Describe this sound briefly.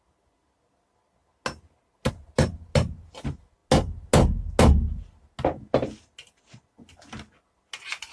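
Hammer blows on steel bar stock over an anvil.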